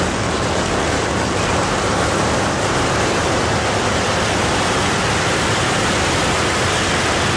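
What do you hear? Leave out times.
A string of firecrackers going off in a dense, continuous crackle without a break.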